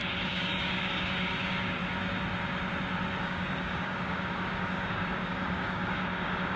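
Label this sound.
diesel locomotive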